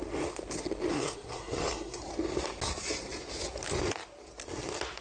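Close-miked biting and chewing of a block of fluffy, powdery ice: a dense run of crisp crunches, with a brief lull just before four and a half seconds in.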